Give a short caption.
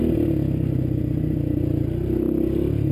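Dirt bike engine running under constantly changing throttle on a rough trail, its pitch rising and falling, heard close up from on the bike.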